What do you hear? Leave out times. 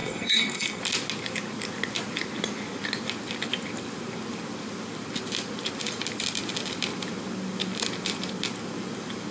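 A cat quietly crunching dry kibble: irregular crisp crunches and clicks.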